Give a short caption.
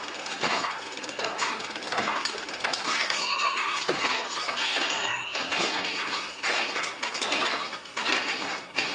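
Busy room ambience: a steady wash of indistinct voices and clatter.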